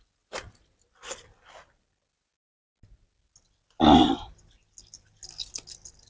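Mostly near silence, with two faint ticks in the first second and a half, then one short vocal noise from a person, such as a throat-clearing or grunt, about four seconds in.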